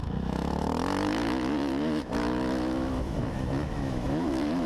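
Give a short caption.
Motocross dirt bike engine revving hard and falling off again many times as the rider works the throttle and shifts gears, heard through a helmet-mounted action camera.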